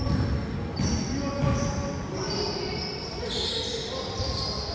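Basketball being played on a wooden gym floor: sneakers squeak again and again, and the ball bounces.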